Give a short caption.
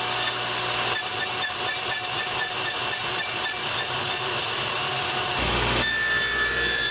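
Thin wooden strips handled and set down on a workbench, making a scatter of light wooden knocks.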